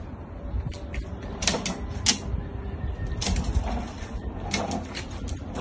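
Hard plastic wheels of a Little Tikes Cozy Coupe toy car rolling over rough concrete, with irregular clicks and rattles.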